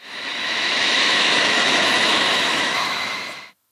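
Jet engines of F-15-type fighter jets taxiing: a steady roar with a thin high whine on top, fading in and out.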